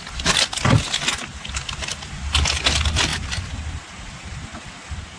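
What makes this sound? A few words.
plastic bag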